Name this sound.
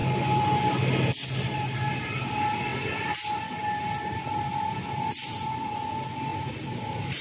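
production machinery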